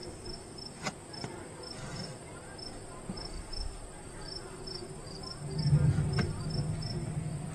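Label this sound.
cricket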